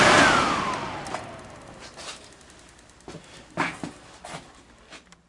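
Combustion blower (inducer) motor of a Snyder General GUA furnace, covers off, coasting down after being switched off. Its whine holds for about half a second, then falls steadily in pitch as the rush of air fades over about two seconds. A few faint knocks follow.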